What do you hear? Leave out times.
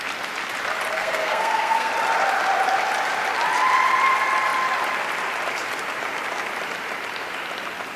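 Spectators applauding in an ice rink.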